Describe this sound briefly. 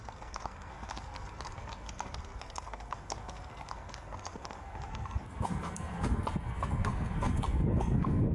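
Several horses' hooves clip-clopping at a walk on an asphalt road, their steps overlapping in a steady patter of clicks.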